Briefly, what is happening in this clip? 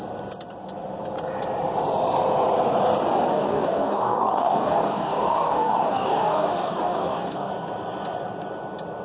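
Road traffic passing by.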